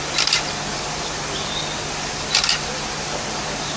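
Two short bursts of three or four rapid, sharp clicks, about two seconds apart, over a faint steady hum in an otherwise quiet, silent crowd.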